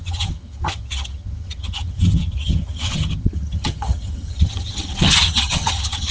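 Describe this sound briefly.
Sketchbook paper rustling and rubbing as the page is handled, in irregular scratchy clusters, with a few low bumps from handling.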